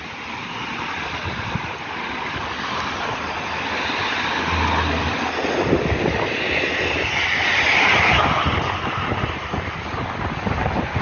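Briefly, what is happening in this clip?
Street traffic going by.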